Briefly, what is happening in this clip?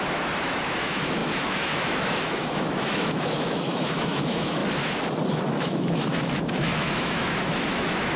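Steady rushing wind noise on a body-worn action camera's microphone during a downhill run on snow, mixed with the hiss of sliding over packed snow.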